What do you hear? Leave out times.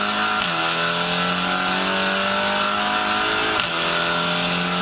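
SEAT Supercup race car's engine at racing speed, heard from inside the cabin.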